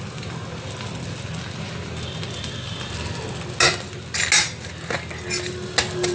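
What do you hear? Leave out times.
Cooking on a flat griddle pan (tawa).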